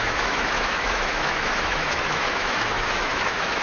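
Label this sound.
audience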